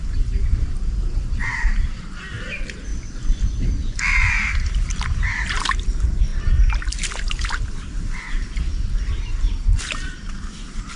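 Harsh bird calls, repeated every second or two, over a steady low rumble, with a few sharp clicks in between.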